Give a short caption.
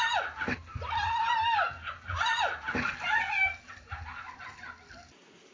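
A person shrieking in a tiled bathroom, about five high-pitched cries in a row, over a hand-held shower spraying and splashing water in a bathtub.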